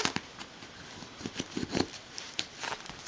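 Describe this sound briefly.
Hands working at a stiff cardboard mailer sealed with tape: irregular clicks, short scrapes and rustles of cardboard and tape.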